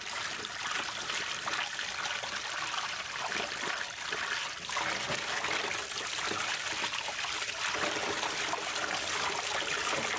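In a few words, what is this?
water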